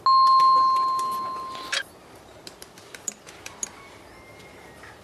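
A small metal object is struck once and rings with a clear steady tone that dies away over almost two seconds, ending in a short clatter. A few light metallic clicks follow as a key and a meat grinder plate are handled on sandpaper.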